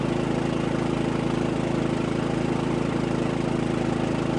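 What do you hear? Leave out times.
Harbor Freight Predator 3500 inverter generator running steadily with an even, unchanging drone, under a load of about 1800 watts.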